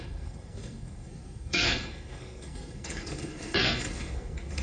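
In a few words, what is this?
knock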